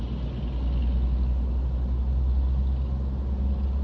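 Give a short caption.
Car driving on the road heard from inside the cabin.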